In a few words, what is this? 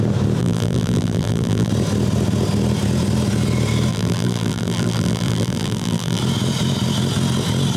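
car engine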